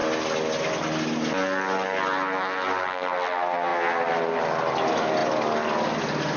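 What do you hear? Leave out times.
Twin-radial-engine Beechcraft Model 18 flying an aerobatic display.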